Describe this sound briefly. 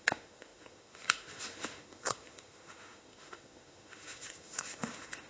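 Paper embellishments handled by hand: a scattered series of light, sharp clicks and taps with faint paper rustle, as a die-cut flower sticker is peeled from its backing and pressed onto a small cardstock pocket on a wooden table.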